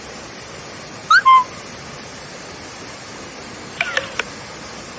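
Steady rush of a waterfall, with a short whistled call about a second in, a rising note followed by a lower one, and three quick sharp chirps about four seconds in.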